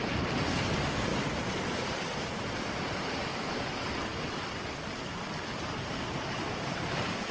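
Sea waves breaking and foaming over rocks close by: a steady rushing wash of surf.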